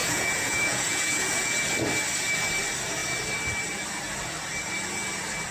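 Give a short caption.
Steady whooshing hiss of background noise, with a thin steady high tone and about five short soft knocks spread through it.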